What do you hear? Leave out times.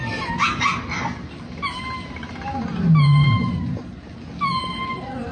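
Animal calls.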